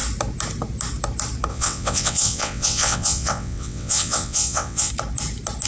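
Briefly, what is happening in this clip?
Buttons on an aging Trane wall-mounted air-conditioner controller clicking as they are pressed.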